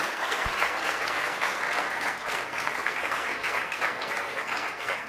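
Audience applauding, a dense steady clapping from a room full of people.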